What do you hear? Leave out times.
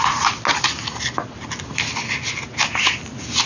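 Paper and card pages of a handmade junk journal being turned and handled: soft rustles and small taps and flicks.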